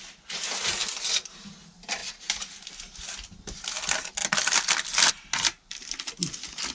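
Foil-faced bubble insulation crinkling and rustling in irregular bursts as it is handled and pressed into place.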